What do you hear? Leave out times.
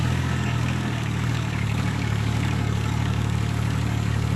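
Compact farm tractor's diesel engine running steadily at low throttle while it drives with a loaded front bucket, heard close up from the seat.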